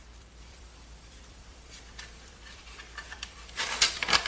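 Small clicks and crinkles of a plastic keyboard membrane ribbon on a Timex Sinclair 1000 being worked by hand into its connector, with a cluster of sharper clicks about four seconds in.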